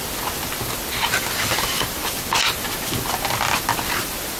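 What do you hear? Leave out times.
Pages of a photobook being turned by hand: several soft, separate papery flicks and swishes.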